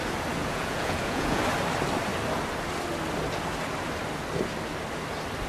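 Waves and surf rushing, with wind buffeting the microphone, and a brief thump about four and a half seconds in.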